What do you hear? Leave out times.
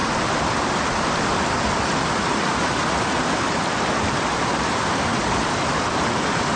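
River water rushing over rocks in shallow rapids: a steady, even rush that begins abruptly and does not change.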